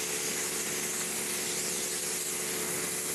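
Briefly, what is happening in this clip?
Small electric pressure washer running steadily: the pump's constant hum under the hiss of the water jet on stone paving slabs.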